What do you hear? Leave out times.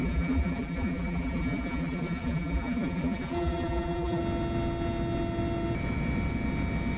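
Mi-8 helicopter's twin turboshaft engines and rotor heard from on board: a steady drone with high whine tones over a deep rumble. The tone and balance shift abruptly several times.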